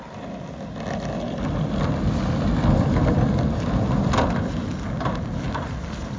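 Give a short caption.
AVI e-SWAN electric ultralight taxiing on grass.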